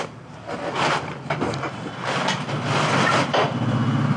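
A few sharp clicks and knocks of a parked motorcycle being handled at the handlebars. From about halfway through, a low steady engine hum builds up beneath them.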